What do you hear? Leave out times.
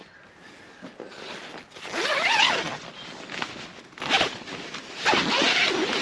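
Tent door zipper being pulled open in several separate strokes.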